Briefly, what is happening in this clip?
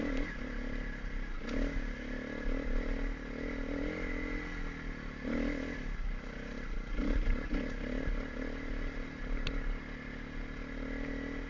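Dirt bike engine running on a rough trail, its revs rising and falling with the throttle.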